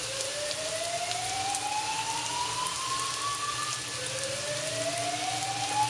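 Smoke alarm sounding a slow rising whoop that repeats about every four seconds, set off by someone else and not by this cooking. Beneath it, potato latkes sizzle steadily in hot oil.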